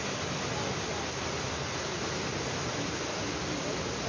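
Heavy rain pouring down with floodwater rushing in the street: a loud, steady, even hiss.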